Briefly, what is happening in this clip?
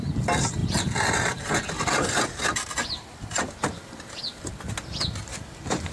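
Roof tiles knocking and scraping against one another and against the battens as they are handled and set back in place along a roof valley: irregular hard clacks with short scrapes between them. A few bird chirps sound in the background.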